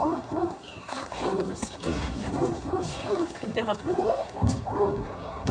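A dog whining and yipping in many short, arching calls in quick succession, with a louder bump just before the end. A woman says "hai" once.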